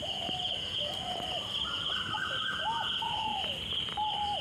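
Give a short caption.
Night insects, crickets, trilling steadily and high throughout.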